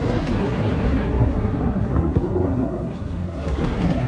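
Loud, steady, rumbling noise with no distinct events.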